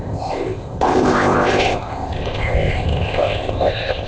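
A bike landing a drop from a ledge onto stone paving: a sudden loud clatter and scrape about a second in that lasts about a second, then fades to scattered rattling.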